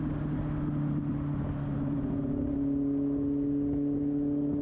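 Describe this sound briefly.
Honda CBR600F3's inline-four engine running steadily at highway speed over a rush of wind and road noise, picked up by a camera strapped to the seat.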